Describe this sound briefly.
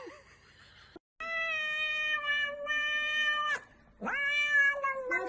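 Domestic cat yowling in long drawn-out meows.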